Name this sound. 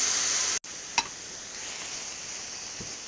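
frying food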